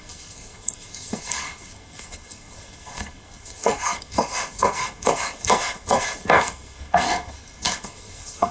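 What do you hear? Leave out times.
Kitchen knife dicing smoked chicken on a wooden cutting board.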